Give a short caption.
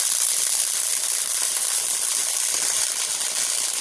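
Electric arc welding on steel flat bar and tube: about six bursts of steady hissing arc, each starting and stopping abruptly with short pauses between them.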